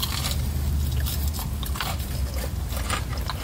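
A person chewing a large waffle fry, with faint, irregular crunches and mouth clicks.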